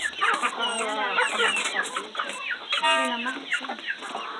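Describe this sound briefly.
A flock of domestic chickens clucking and calling, many short calls overlapping.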